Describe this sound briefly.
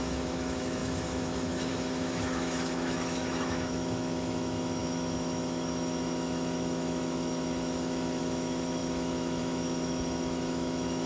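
Sun Joe SPX3000 electric pressure washer running a sewer jetter hose at a steady pitch.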